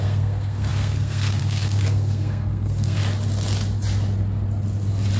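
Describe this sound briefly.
Dry, dusty crumbled sand-cement grit pouring from a hand onto a heap in repeated streams: a gritty hissing rustle that swells and fades with each pour, over a steady low hum.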